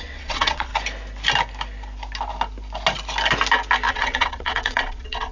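Plastic casing and snap clips of a Dyson V7 battery pack clicking and creaking as it is prised apart by hand: a string of small irregular clicks, with the clips still holding.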